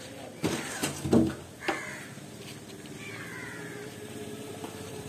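A cat meowing several times, each cry falling in pitch, with a few sharp knocks about half a second in.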